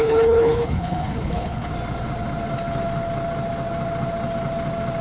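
Neoplan N4016 city bus heard from inside the passenger cabin while driving: a low engine rumble with a drivetrain whine on top. The whine jumps higher about a second in, then slowly sinks in pitch, with a couple of light rattles.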